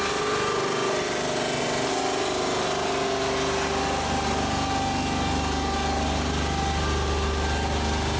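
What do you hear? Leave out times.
Log-to-sawdust machine running under load: its rotating blades grind wood logs fed in on the belt conveyor, a loud continuous grinding and rasping over a steady drone.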